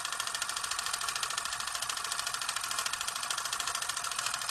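Film projector running: a steady, fast, even mechanical clatter.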